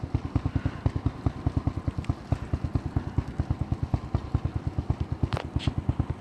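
Yamaha Grizzly ATV's single-cylinder engine running slowly with an even beat of about eight pulses a second as the plow-fitted machine moves off through the snow. Two brief sharp noises sound about five and a half seconds in.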